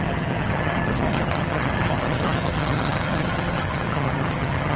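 Engine and road noise of a moving car: a steady low hum.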